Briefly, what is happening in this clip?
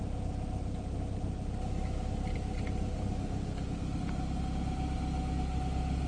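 A car engine idling steadily, heard close up with the hood open.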